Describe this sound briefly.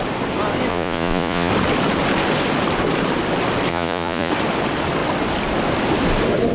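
Swollen, muddy river rapids rushing loudly and steadily around people wading in the current.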